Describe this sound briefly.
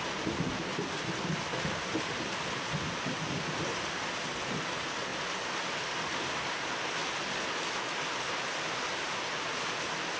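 Heavy rain pouring steadily.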